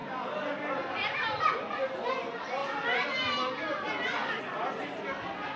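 Children's voices and chatter in a large, echoing hall.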